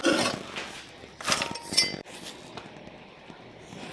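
Chinese cleaver chopping garlic chives on a bamboo cutting board: one loud chop at the start, then lighter, rapid chops. A short clink rings out about two seconds in.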